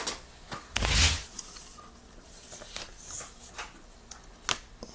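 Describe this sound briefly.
Handling noise as a MacBook Pro logic board is picked up and moved about on a desk: scattered small clicks and knocks.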